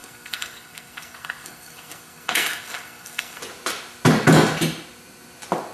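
A few short metallic clanks and clinks of parts being handled and set down, the loudest a clatter about four and a half seconds in.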